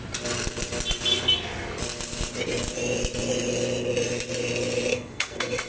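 Repeated light metallic clinks and rattles of metal being handled, over a steady low engine hum.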